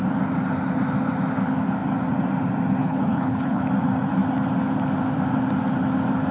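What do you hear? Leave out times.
Claas Lexion 670 combine harvester running as it cuts wheat, a steady machine drone that grows gradually louder as the combine comes closer.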